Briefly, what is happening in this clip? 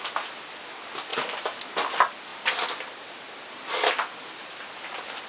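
Water dripping inside a ruined concrete bunker: irregular drops tapping down at uneven intervals.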